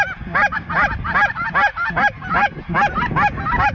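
Snow geese calling: short, high, downward-slurred notes repeating rapidly, about four a second.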